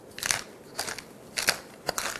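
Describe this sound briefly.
Wooden pepper mill grinding black pepper.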